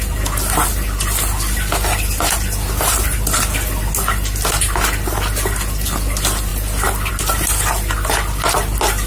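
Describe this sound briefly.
Melamine spoon stirring thick kimchi chili paste in a stainless steel saucepan.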